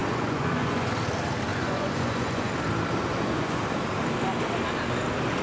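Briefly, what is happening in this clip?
Steady road traffic noise with indistinct voices in the background.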